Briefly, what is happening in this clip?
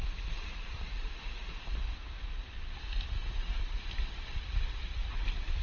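River water rushing steadily over a shallow riffle, with wind rumbling on the microphone.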